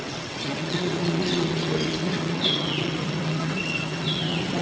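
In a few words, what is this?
engine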